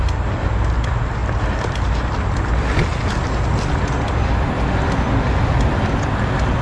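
Mountain bike riding a dirt forest trail, heard from the onboard camera: a steady rumble of wind and tyres on dirt, with scattered short clicks and rattles from the bike.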